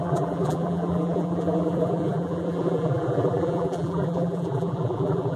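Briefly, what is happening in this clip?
Turbocharged 2.3-litre five-cylinder engine of a 1995 Volvo 850 T-5R at wide-open throttle, heard from inside the cabin, pulling the car from about 55 to over 70 mph with a slowly rising pitch. It is under-boosting, which the owner suspects is caused by a broken or leaking bypass (blow-off) valve.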